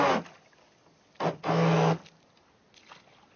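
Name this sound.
RC boat motor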